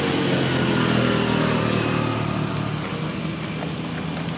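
Engine of a motor vehicle passing nearby, a steady hum that swells about a second in and then slowly fades.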